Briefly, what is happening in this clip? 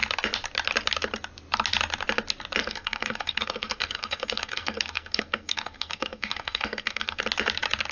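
Fast, continuous typing on an NK65 Milkshake Edition mechanical keyboard with prelubed NK_ Silk Yellow linear switches and PBT keycaps on an aluminium plate, a quick run of key clacks broken by a few brief pauses.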